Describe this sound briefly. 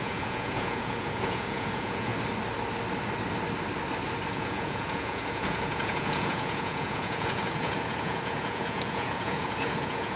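Crawler bulldozers working a gravel base: a steady engine drone with a held pitch and the rattle of their steel tracks.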